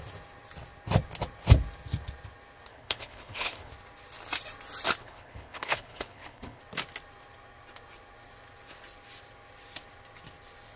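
A small cardboard box being cut open with a utility knife and unpacked by hand. Sharp clicks and knocks mix with cardboard and paper rustling; they are loudest about a second in and thin out to a few faint clicks in the second half.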